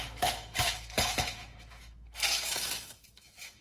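Ice cubes clinking and knocking against a glass jar and a plastic measuring jug: a handful of sharp clicks in the first second and a half, with short rustling noises after.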